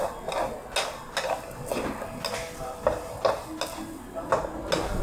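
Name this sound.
wok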